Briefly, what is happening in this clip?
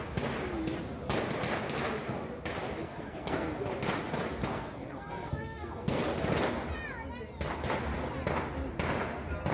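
Firecrackers going off in rapid, irregular pops, with many people's voices mixed in.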